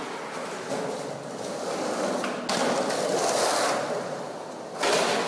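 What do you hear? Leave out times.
Skateboard wheels rolling over the concrete floor of a parking garage, a steady rolling rumble.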